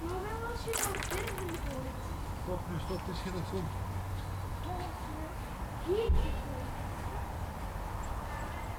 Children throwing rocks on the ice